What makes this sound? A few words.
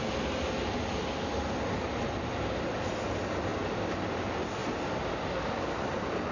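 passenger train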